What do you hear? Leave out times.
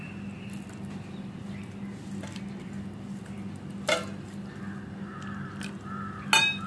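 Steel spoon stirring thick adai batter in a stainless steel bowl.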